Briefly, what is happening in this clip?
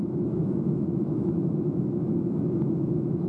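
Steady engine and airflow noise in the passenger cabin of a Boeing 737-800 in flight, heard from a window seat.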